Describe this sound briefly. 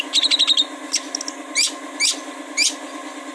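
Long-tailed shrike (cendet) singing in rapid chattering phrases of short, sharp repeated notes, some sliding downward.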